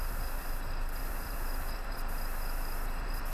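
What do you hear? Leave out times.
Summer trackside ambience: insects keep up a steady, high, pulsing trill over a steady low rumble.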